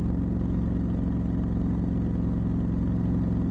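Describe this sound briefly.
Triumph Scrambler 1200 XC's 1200 cc parallel-twin engine under way.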